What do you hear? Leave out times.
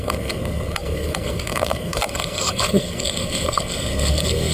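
Handling noise from a camera strapped to a walking dog's harness.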